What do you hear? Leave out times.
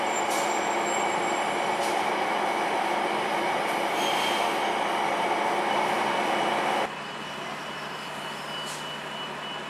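Sounder commuter train coming to a halt beside the platform.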